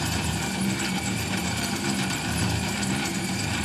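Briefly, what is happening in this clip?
FDM 3D printer printing: its stepper motors buzz and whir in shifting tones as the print head moves back and forth.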